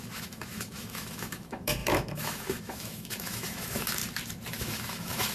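Black plastic wrapping crinkling and rustling as it is handled and pulled out of a cardboard parcel, with a sharp, louder crackle about one and a half seconds in.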